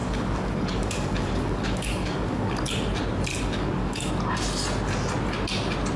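Close-miked eating sounds: irregular soft mouth clicks and smacks of chewing, with the handling and peeling of food, over a steady hiss.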